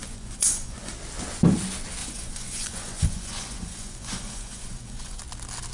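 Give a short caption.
Handling noise from a Lucas K2F magneto being turned over in the hands on a workbench.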